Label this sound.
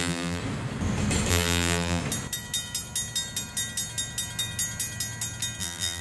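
train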